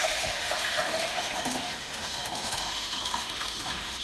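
Kombucha poured in a steady stream from a large glass jar into a plastic measuring jug, splashing into the liquid already in it and slowly getting quieter.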